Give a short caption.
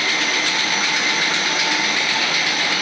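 Twin-screw food extruder line for cream-filled snacks running: a steady mechanical hum and whine with several fixed tones over motor and gear noise.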